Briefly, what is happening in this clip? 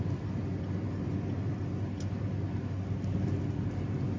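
Steady cabin noise of a car cruising at highway speed: a constant low drone of engine and tyres on the road.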